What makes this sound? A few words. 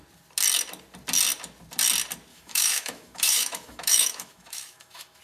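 ratchet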